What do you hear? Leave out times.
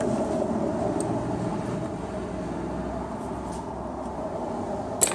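A hammer taps a pointed homemade steel pick into the rim of an old crankshaft rear main seal, to pierce it so the seal can be levered out.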